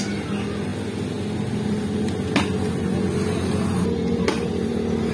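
A few sharp, separate clacks of hand weaving of a bamboo-stick mat, as sticks are set in place and the hanging cord weights knock against them, over a steady mechanical hum.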